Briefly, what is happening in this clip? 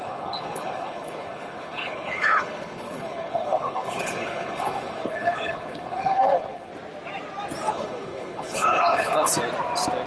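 Wrestling arena ambience: indistinct voices of coaches and onlookers echoing in a large hall, with short high-pitched whistle blasts several times and scattered knocks and thuds.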